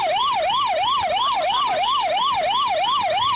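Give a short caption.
Police car siren on a fast yelp.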